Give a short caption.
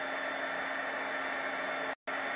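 Embossing heat gun blowing steadily with a constant low hum, melting a layer of gold embossing powder.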